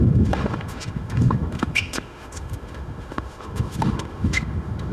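Tennis ball being struck by rackets and bouncing on the court during a rally: a series of sharp pops, the loudest about half a second in and another near two seconds in.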